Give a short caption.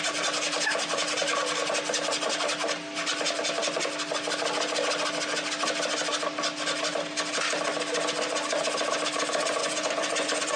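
Hand-pulled wooden frame saw cutting through a wooden board in quick back-and-forth strokes, stopping briefly a few times before carrying on.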